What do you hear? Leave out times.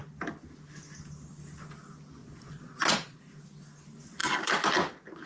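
Hand tools working on metal fittings: bursts of sharp clicks and clanks from a ratchet and spanner while bolts are tightened, with one single knock in between.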